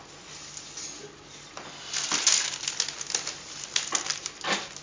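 Irregular crinkling and rustling in quick bursts, starting about one and a half seconds in.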